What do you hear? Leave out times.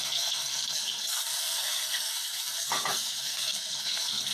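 Boiled eggs coated in turmeric and salt sizzling steadily as they fry in hot oil in a kadai, with a fine continuous crackle.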